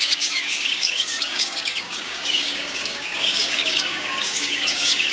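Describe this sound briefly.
A crowd of small caged pet-store birds, such as finches and parakeets, chirping and chattering many at once, without a break.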